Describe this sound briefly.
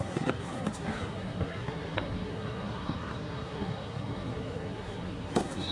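Clothes and cardboard boxes rustling, with a few soft knocks, as garments are lifted out and sorted by hand, over a steady low motor hum.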